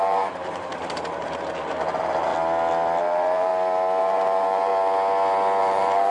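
Honda Tact AF24 scooter's small two-stroke engine under way, loud, with a buzzing note. The note drops as the throttle eases about half a second in, then climbs again and holds steady at cruising revs. The owner puts the loudness down to the aftermarket air cleaner he has just fitted.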